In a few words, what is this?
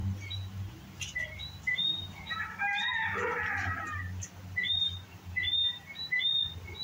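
bird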